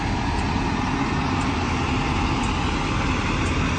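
Steady low rumble of a motor vehicle engine running, under outdoor background noise.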